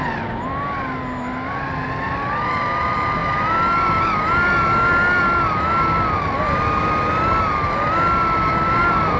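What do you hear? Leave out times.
Small RC plane's motor and propeller whining in flight, the pitch wavering up and down, with wind rushing over the onboard camera.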